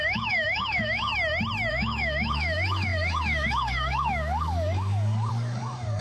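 Police motorcycle siren in a fast yelp, sweeping up and down about three times a second, passing close and fading away about five seconds in. A low engine rumble swells as the motorcycle goes by.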